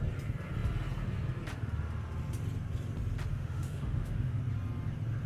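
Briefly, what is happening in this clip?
Motorcycle engine running steadily while riding, with a few sharp knocks along the way.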